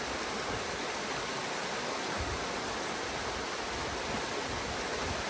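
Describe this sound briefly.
Pond water rushing steadily through a breach opened in a beaver dam, the pond draining through the gap as white water.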